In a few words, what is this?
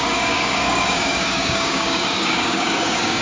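robot vacuum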